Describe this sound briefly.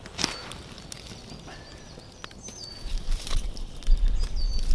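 Wood knocking as firewood is handled, with short whistled bird notes.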